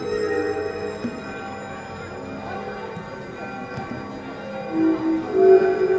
Český Krumlov, Tschechische Republik - Soundscape Atelier Egon Schiele Art Centrum (2)
Soundscape Atelier Egon Schiele Art Centrum (2), Široká 71, 38101 Český Krumlov
Český Krumlov, Czech Republic, 5 August 2012